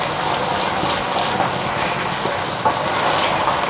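Paneer cubes shallow-frying in hot oil in a pan on medium flame: a steady soft sizzle and crackle, with one light knock about three seconds in.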